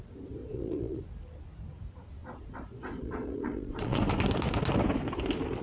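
Domestic pigeons cooing low about a second in, then a few soft clicks, and from about four seconds in a louder crackling rustle.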